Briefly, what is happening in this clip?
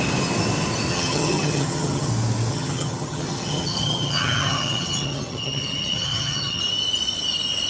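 MBTA Orange Line subway train approaching and running along the platform.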